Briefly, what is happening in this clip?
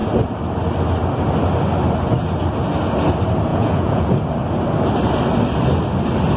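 Inside a moving city bus: steady engine and road noise while it travels at speed. A faint whine slowly falls in pitch in the latter half.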